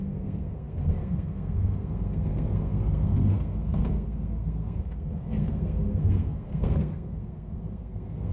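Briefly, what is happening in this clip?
Scania N230UD double-decker bus heard from inside the passenger saloon while driving: its five-cylinder diesel runs with a steady low drone.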